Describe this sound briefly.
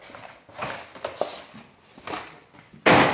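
A cardboard collector's box being opened and its clear plastic insert tray lifted out and set down: irregular thunks, knocks and scraping of cardboard and plastic, with short pauses between.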